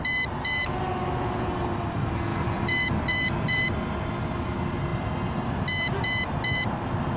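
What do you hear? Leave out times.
Low-battery warning for the MJX Bugs B7 quadcopter.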